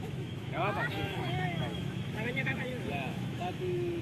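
Bystanders' voices talking in short snatches over a steady low rumble of street background noise.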